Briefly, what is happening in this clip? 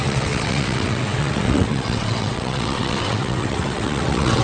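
Street traffic: cars and motor scooters running past.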